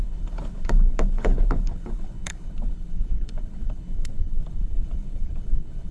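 Scattered clicks and knocks of a landing net and fishing gear being handled in a plastic kayak, over a steady low rumble.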